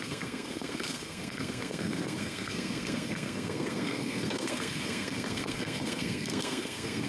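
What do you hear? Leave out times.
A YT Jeffsy 27 full-suspension mountain bike rolling fast down a wet, leaf-covered trail: steady tyre noise and bike rattle.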